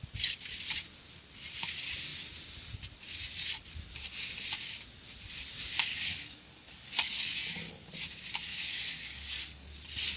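A plastic plate rubbing and scraping on a wooden table as it is turned by hand, in repeated short strokes, with a few light clicks.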